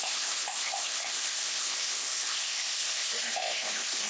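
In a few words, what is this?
frying food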